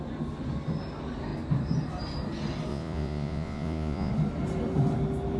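Amsterdam metro train running at speed, heard from inside the carriage: a steady rumble of wheels on the rails that grows slightly louder toward the end.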